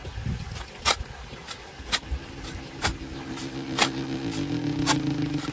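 Shovel digging into soil and stones, with a sharp click about once a second. A low, steady engine hum from a vehicle comes in about two and a half seconds in and carries on underneath.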